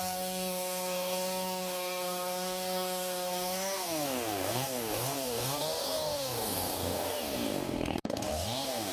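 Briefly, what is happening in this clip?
Chainsaw cutting into the crown of a felled coconut palm. The engine speed rises and falls again and again as the chain bites into the fibrous stem and eases off, with a few steadier stretches at full speed.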